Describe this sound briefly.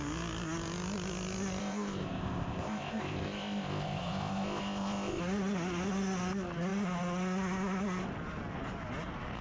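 Motocross bike engine running under hard throttle, its pitch rising and falling repeatedly as the throttle is opened and closed, with a few stretches held steady.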